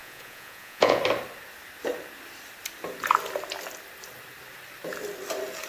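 Wooden spoon stirring a pot of broth: a handful of short, faint liquid sloshes and splashes, the loudest about a second in.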